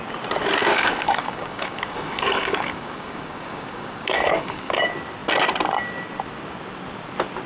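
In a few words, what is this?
trebuchet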